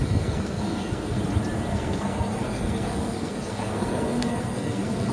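Open-air ambience: a steady low background hum and hiss with faint, scattered high chirps and ticks.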